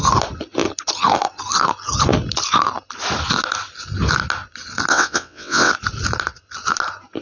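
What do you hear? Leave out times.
Crunchy food being chewed right up against a lapel microphone.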